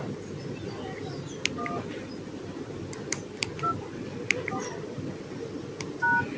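Keypad tones and key clicks from a small feature phone as the balance-check code *124# is typed in. They come as a few faint, short two-tone beeps, spaced a second or two apart, mixed with light clicks. The last beep, about six seconds in, is the loudest and comes as the hash key is pressed.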